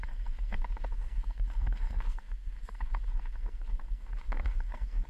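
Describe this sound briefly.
Downhill mountain bike clattering over rocks and roots at speed.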